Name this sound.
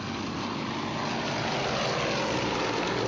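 propeller aircraft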